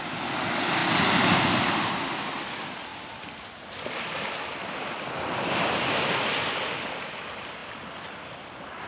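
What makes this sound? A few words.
waves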